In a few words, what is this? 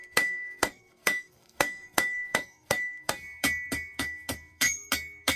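hammer on anvil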